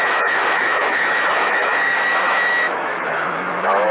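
CB radio receiving on channel 28, giving out loud steady static: a hiss with a steady high whistle that stops about three seconds in. Near the end a voice starts to come through the noise.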